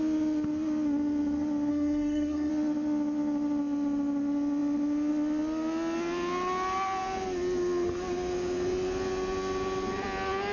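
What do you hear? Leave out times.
Kawasaki ZX-6R 636's inline-four engine at racing speed, heard from on board the bike.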